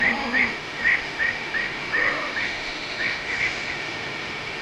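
A small bird chirping over a steady background hiss: a string of short, matching chirps, two or three a second, that thins out near the end.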